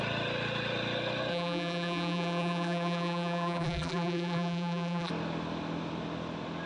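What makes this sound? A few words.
motor scooter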